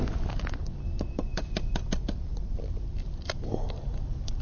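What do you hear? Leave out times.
Small twig fire crackling in a tin-can hobo stove.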